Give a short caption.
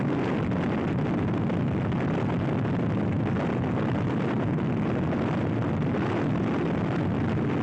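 TVS Apache RTR 160 4V single-cylinder motorcycle at full road speed, about 90 to over 100 km/h, its engine running under a heavy, steady rush of wind on the microphone.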